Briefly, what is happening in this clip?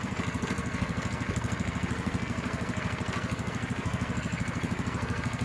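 Kohler K301 single-cylinder four-stroke engine on a Howard Gem rotavator running steadily at an even speed, out of gear.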